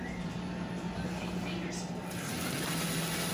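Robot vacuum's motor and brushes running with a steady hum under a sitting child's weight, straining and barely able to move. The hum swells slightly for about a second near the end.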